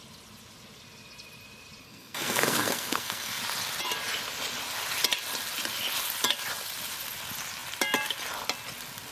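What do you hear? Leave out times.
Goat lung and potato kofta frying in masala in a metal kadai, sizzling, while a metal spatula stirs them with repeated scraping clicks against the pan.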